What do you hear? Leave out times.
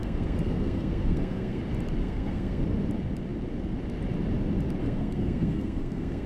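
Wind rushing past a paraglider in flight and buffeting the microphone: a steady, loud, low rumble. Muffled voices come through faintly now and then.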